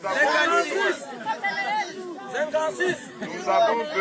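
Speech: a man's voice addressing a crowd, with background chatter.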